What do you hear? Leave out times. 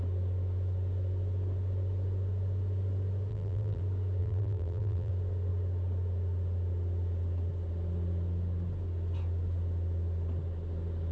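Honda Civic EK coupe's engine droning steadily on the move.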